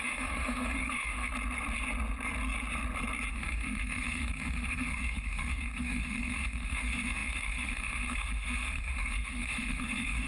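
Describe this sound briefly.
Mountain bike riding down a dirt forest trail, heard through an action camera's waterproof housing: a steady muffled rumble of tyres and frame over the ground mixed with wind on the housing.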